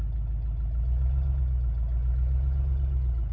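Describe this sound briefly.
Ram pickup truck's engine running at low speed as the truck creeps backward, a steady low rumble.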